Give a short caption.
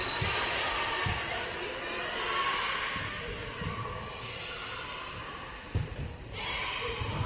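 Volleyball game in a gym: dull thuds of the ball being bounced and struck on the hardwood court, under players calling out and spectators cheering.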